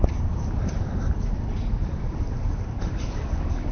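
Steady low rumbling background noise with faint, indistinct voices and a few short clicks.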